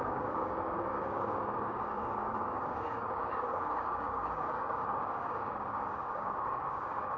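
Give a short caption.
Steady road and traffic noise recorded from inside a moving car by its dashcam: an even rumble and hiss with no distinct events.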